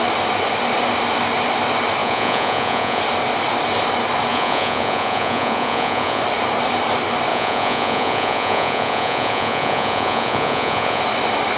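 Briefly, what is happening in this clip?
A London Underground Central line 1992 Stock train running at speed, heard from inside the carriage. Wheels rumble steadily on the rails under a constant whine of steady tones.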